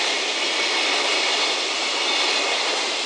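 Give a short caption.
JR Freight EF210 electric locomotive approaching and passing.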